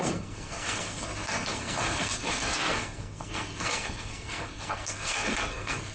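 Paper pages of a spiral-bound book being flipped in quick succession: a string of short rustles and flicks, the loudest about two and a half seconds in.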